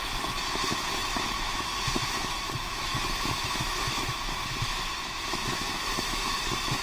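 'Monster' firework fountain burning with a steady loud hiss, with many small pops as it throws out red and green stars.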